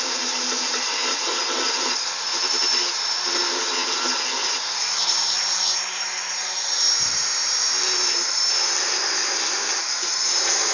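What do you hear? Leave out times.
Power grinder running continuously as it grinds off the frame lugs inside a beehive box.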